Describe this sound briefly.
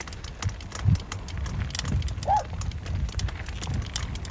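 Mountain bike rattling and clicking over a rough trail, with a low wind rumble on the microphone.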